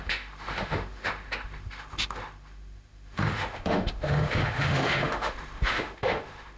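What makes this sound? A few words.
cardboard box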